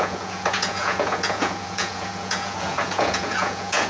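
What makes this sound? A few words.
spoon and pan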